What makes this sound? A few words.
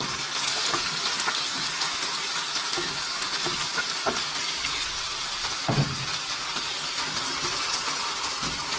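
frying pan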